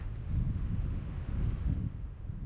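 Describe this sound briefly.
Wind buffeting the microphone of a camera carried under a tandem BASE parachute gliding in to land.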